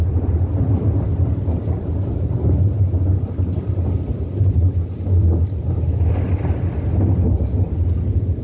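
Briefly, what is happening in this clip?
Rain during a thunderstorm.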